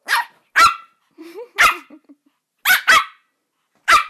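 A Pomeranian barking: five short, sharp, high-pitched barks, the last two in quick succession.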